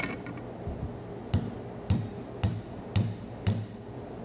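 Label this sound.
hammer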